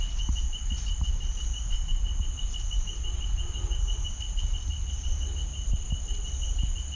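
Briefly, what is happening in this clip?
Forest insects shrilling.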